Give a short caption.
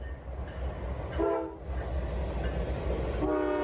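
Norfolk Southern freight locomotive's air horn sounding several blasts for a grade crossing as the train approaches.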